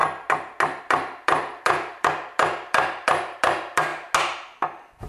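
A mallet repeatedly tapping a metal fitting onto a shaft end on the cast body of an Elliott 10M metal shaper: about fifteen even strikes, roughly three a second, each with a short metallic ring, stopping a little before the end.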